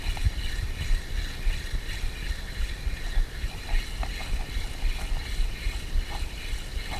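Spinning reel being cranked to work a micro jig, a faint whir with light ticks from its gears, over a steady low rumble of wind and sea around the boat.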